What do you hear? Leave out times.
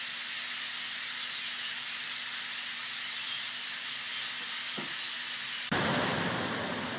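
A huge roosting flock of common starlings chattering and whistling in the trees as one dense, high-pitched din.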